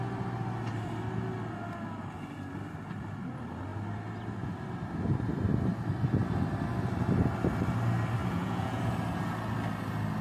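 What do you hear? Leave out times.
Kubota M6040 tractor's diesel engine running steadily under load while it works the soil.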